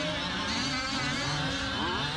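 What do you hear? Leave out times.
Several large-scale RC cars' small two-stroke engines racing together, each revving up and falling off repeatedly so the pitches keep rising and falling over one another.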